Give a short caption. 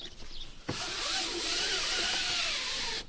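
Mosquito net on a camper van's sliding door being pulled along its track, a rough mechanical rattle with a few clicks.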